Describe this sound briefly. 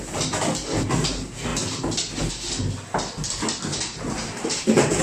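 An English bull terrier vocalising as it wrestles and tears at a cardboard box.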